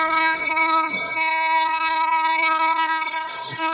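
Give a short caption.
WAG-12 electric freight locomotive's horn sounding long, steady blasts as the train approaches at line speed to run through the station.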